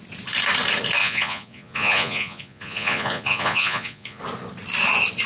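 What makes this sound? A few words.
soap carving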